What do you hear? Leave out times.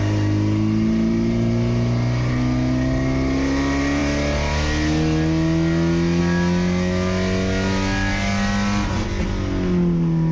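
Race car engine heard from inside the car at full load, its pitch climbing slowly for long stretches.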